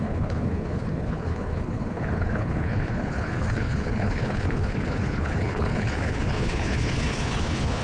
Soundscapes > Urban
Where I live, we're close to nature. The magnificent soundscape that's in reach is appealing and unique. The downside of this situation is that the local population is concentrated along one central road that follows the coast. Most times, it's almost impossible to record nature without the rumble of a distant car. This recording is just a raw representation of the noise pollution. The first vehicle is on a faster road more distant than the road I'm standing on. A second vehicle is passing on the dirt road I'm on. The third vehicle is on the same road as the first one. Tascam DR-60 RodeNTG3